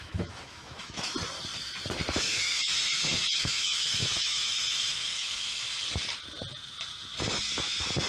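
A steady hiss that comes up about half a second in, holds loudest through the middle and fades near the end, over scattered light clicks of plastic toy pieces being handled.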